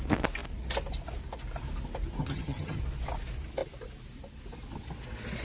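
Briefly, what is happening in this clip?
Car driving slowly over a rutted dirt track, heard from inside the cabin: a steady low rumble of engine and tyres, with scattered rattles and knocks as it goes over the bumps.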